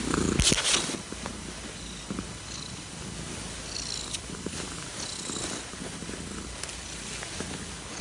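Tabby cat purring softly and steadily close to the microphone, with two sharp knocks just under a second in.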